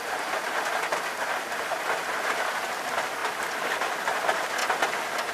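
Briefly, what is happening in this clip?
Heavy storm surf from a typhoon breaking on rocks and churning white water, a steady rush of noise with no single crash standing out.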